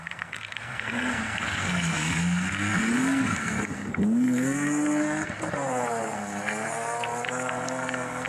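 Rally car engines revving hard on a gravel stage, rising and falling in pitch several times, over a steady hiss of heavy rain.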